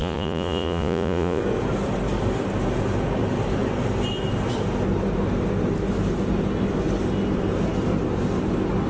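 A steady mechanical hum with a low rumble that holds at one level throughout.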